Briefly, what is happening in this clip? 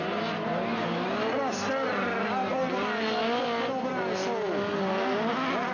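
Several VW Beetle-based autocross cars race on dirt, their engines revving up and down together in a continuous, overlapping drone.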